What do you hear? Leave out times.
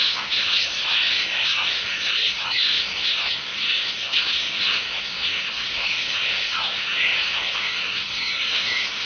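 A roosting colony of grey-headed flying foxes calling.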